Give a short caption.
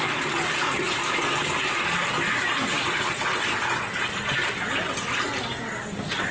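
Thick palmyra fruit juice poured from a metal basin into a 200-litre plastic drum, splashing as it falls.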